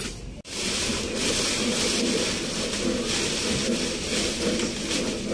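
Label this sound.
pot stirring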